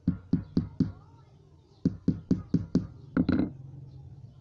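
Hammer tapping on a wooden stick: sharp, light knocks about four a second, in two runs of five with a short pause between, then two more near the end.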